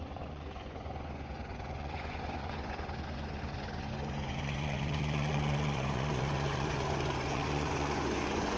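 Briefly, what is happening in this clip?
Helicopter coming in to land.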